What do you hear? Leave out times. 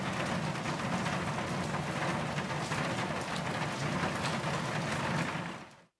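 Heavy rain pouring down.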